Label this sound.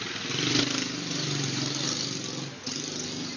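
vehicle engine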